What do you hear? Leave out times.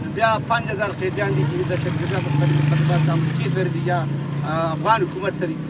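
A man's voice talking over a steady low hum.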